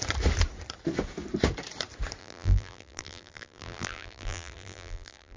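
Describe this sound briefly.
Plastic bags and sheeting rustling and crinkling, with irregular clicks and knocks of things being brushed and moved about.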